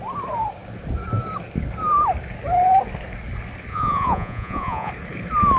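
Dalmatian puppy whining: about seven short, high whimpers that each slide down in pitch, roughly one a second. A sharp click comes near the end.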